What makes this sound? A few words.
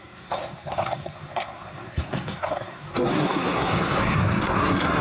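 car engine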